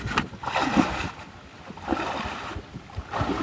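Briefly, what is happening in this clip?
A wire-mesh fish trap set down into a wooden canoe.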